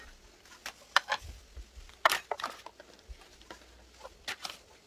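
Breakfast dishes being gathered up and carried: a mug knocking on a ceramic plate and spoons clinking on plates, in a string of irregular clicks and knocks, the loudest about halfway through.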